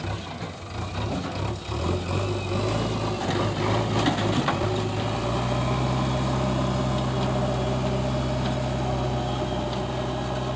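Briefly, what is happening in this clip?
Diesel engine of a JCB backhoe loader running.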